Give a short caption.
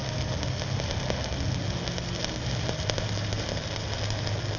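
Stick (SMAW) welding arc crackling and sizzling steadily as a rod burns off, running a cap bead on steel pipe, with a steady low hum underneath.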